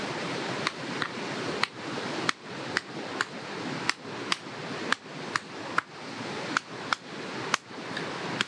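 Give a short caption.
Hatchet chopping and splitting firewood on a wooden chopping stump.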